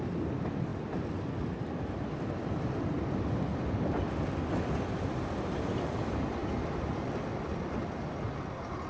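Train running on the rails: a steady rumble of wheels and running gear that slowly fades towards the end.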